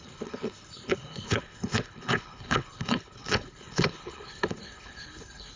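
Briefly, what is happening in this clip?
Knife dicing a red onion on a board: sharp knocks of the blade striking the board.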